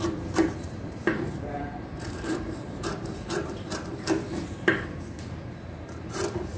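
Scissors snipping through a paper sewing pattern, a run of short cuts about every half second, with the paper rustling as the strips come apart.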